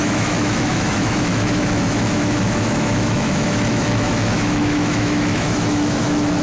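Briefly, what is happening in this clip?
Machinery of a PE film washing and recycling line running: a loud, steady industrial drone with constant low humming tones over a rushing noise.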